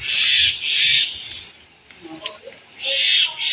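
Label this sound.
bird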